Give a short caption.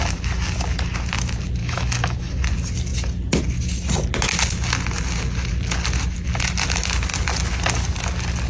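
Blocks of dyed gym chalk being squeezed and crumbled by hand: soft, crunchy crumbling with irregular sharper cracks now and then.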